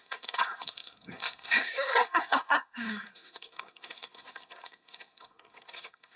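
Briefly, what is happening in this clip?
Clear plastic stamp sheets crinkling and clicking as they are handled, with irregular small crackles throughout.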